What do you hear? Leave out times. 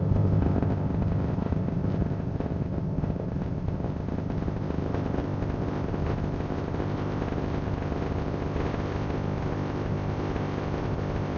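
Honda NX650 Dominator's single-cylinder four-stroke engine running steadily while the motorcycle is ridden at road speed, with wind noise on the microphone.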